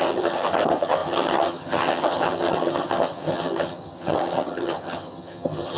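Plastic bubble wrap crinkling and crackling as it is crumpled and pushed down into a cardboard shipping box, in irregular rustles with a sharp click about a second in.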